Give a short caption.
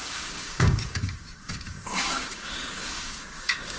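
Sharp metal clanks, knocks and scraping as the clutch unit of a Deutz DX90 tractor is worked loose and lifted off the flywheel by hand.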